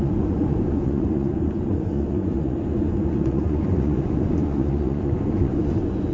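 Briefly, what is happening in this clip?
Car driving, heard from inside the cabin: steady low engine and tyre noise.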